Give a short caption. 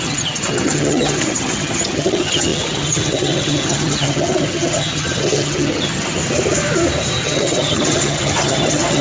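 A flock of domestic pigeons cooing continually, many birds overlapping, with scattered light clicks.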